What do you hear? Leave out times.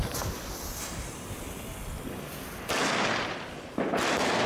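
Broekhoff Gold Tornado fireworks cake firing its 20 mm tubes.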